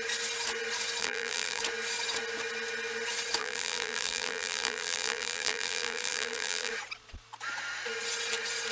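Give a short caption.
Ridgid R4520 table saw running and rip-cutting a sheet of plywood: a steady motor and blade whine under the rough rasp of the blade through the wood.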